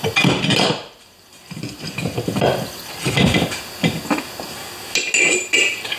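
Metal clanks and knocks as a yard tractor wheel's steel rim is set down onto a vise-mounted tire remover and worked into place. The knocks come in clusters, with a moment of silence about a second in.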